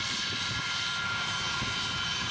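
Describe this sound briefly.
Learjet business jet's twin rear-mounted jet engines running as it rolls along the runway: a steady jet whine with several high, held tones over a rushing roar.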